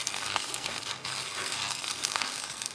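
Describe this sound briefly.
Stick arc welding on steel rings: the electrode's arc crackles and sizzles steadily.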